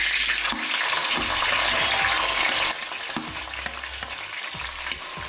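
Chopped ginger and garlic sizzling as they drop into hot coconut oil with curry leaves in an uruli, stirred with a steel spatula. The sizzle is loudest for the first three seconds or so, then settles lower.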